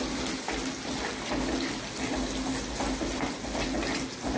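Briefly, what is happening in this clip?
Chopped onions sizzling in hot oil in a clay cooking pot while a wooden spatula stirs them, with frequent short scrapes and light knocks of the spatula against the pot.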